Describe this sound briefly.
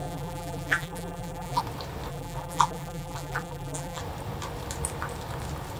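Red silicone-coated whisk gently mixing softened butter into whipped cream in a glass bowl, giving faint, irregular clicks of the whisk against the bowl.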